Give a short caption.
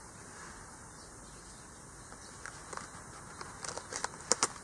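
A heavy page of a spiral-bound sketchbook is turned by hand.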